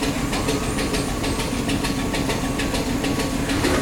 Kantinestraat, Oostende, Belgien - Crangon in Ostend sea lock
Museum trawler Crangon passing through the sea lock in Ostend on its way to the fishing harbour. The whining noise in the second half is the hydraulics of the lock's gate opening. Note the wonderful jazz of the Crangon's 3-cylinder ABC diesel engine. It don't mean a thing if it ain't got that swing... :-)
Zoom H4n, built-in microphones
Vlaanderen, België - Belgique - Belgien, 29 September 2014, ~18:00